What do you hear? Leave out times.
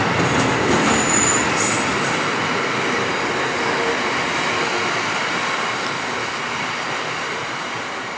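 Loaded freight tank wagons rolling past close by, wheels and bogies clattering on the rails, with brief high-pitched wheel squeals now and then.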